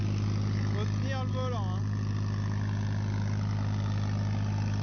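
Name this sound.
tractor engine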